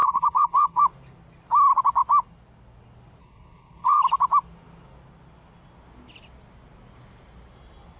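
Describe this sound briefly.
Zebra dove calling.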